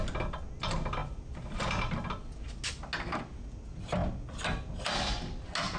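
Strut spring compressor being let off a coilover's coil spring: a series of short metallic clacks and rattles, roughly one a second.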